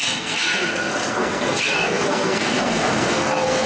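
Metal wire shopping trolley being pushed along a hard floor: a steady rolling rumble from its wheels with a few clattering rattles from the basket early on.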